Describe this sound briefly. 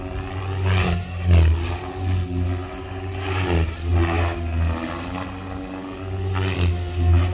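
Blade Fusion 550 electric RC helicopter in flight: motor and main-rotor whine rising and falling in pitch as the throttle and blade pitch change.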